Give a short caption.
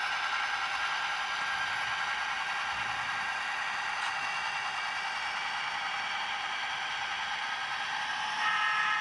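HO-scale model diesel locomotive's Soundtraxx Tsunami sound decoder playing a running diesel engine sound through its small onboard speaker. The sound is steady.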